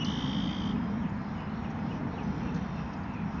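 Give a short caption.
Steady low engine rumble.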